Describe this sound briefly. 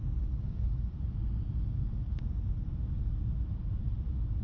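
Steady low rumble of an ES2G Lastochka (Siemens Desiro RUS) electric multiple unit in motion, heard from inside the passenger cabin, with a faint steady hum over it.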